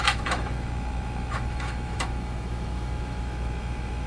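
A few light sharp clicks of test leads and clips being handled, three close together at the start and two more single clicks a little later, over a steady low hum.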